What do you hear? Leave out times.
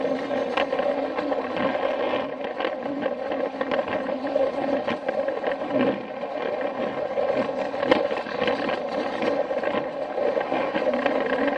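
Plarail battery-powered toy train running on plastic track, heard from on board: a steady whine from its small electric motor and gearbox, with scattered clicks as the wheels pass over the track joints.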